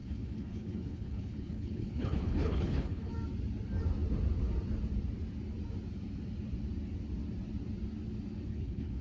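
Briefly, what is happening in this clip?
Steady rumble of a Tri-Rail passenger coach riding along the track, heard from inside the car.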